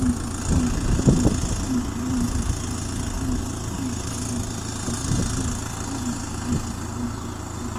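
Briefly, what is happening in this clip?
New Holland tractor's diesel engine running steadily while it drives a Metal Fach front-loading round-bale wrapper.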